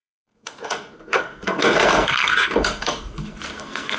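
Irregular plastic clicks and clatter from a cassette being handled at a Sony mini stereo system, starting about half a second in.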